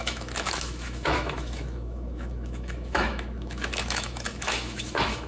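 A tarot deck being shuffled by hand: a handful of short, sharp card snaps and slaps a second or so apart, with faint rustling of the cards between them.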